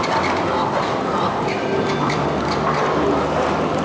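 Knabstrupper horse cantering on soft arena footing: irregular short hoof thuds and clicks, over the chatter of spectators.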